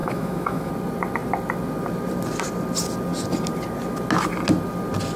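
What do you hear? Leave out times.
Rigid plastic trading-card holders being handled, slid and turned over on a wooden table: scattered light clicks.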